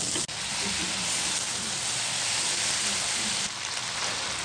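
Pork pieces frying in a hot non-stick pan: a steady, loud sizzle that cuts out for an instant about half a second in.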